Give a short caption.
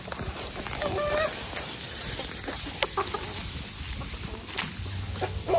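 Backyard chickens clucking.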